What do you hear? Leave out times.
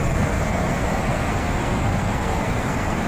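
Water pouring through a dam's open spillway gates and crashing into the river below, a steady rushing noise without a break.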